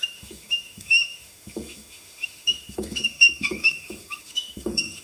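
Whiteboard marker squeaking and tapping on the board while writing: a run of short high-pitched squeaks, each a fraction of a second, mixed with soft knocks of the pen strokes.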